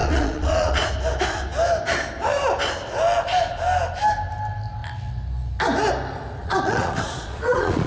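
A woman gasping and breathing in short, strained, broken breaths, with a run of faint clicks in the first half. There are sharper gasps about six seconds in, twice more soon after, and again at the very end.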